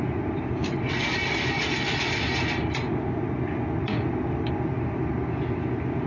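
A foil-covered metal pot being shaken and slid on the stove grate for about two seconds, its unpopped kernels and coconut oil rattling inside. A single sharp knock follows about a second later. Steady background noise runs underneath.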